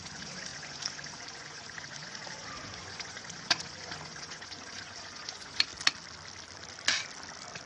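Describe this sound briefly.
Tomato gravy simmering in a steel kadhai, a faint steady bubbling hiss.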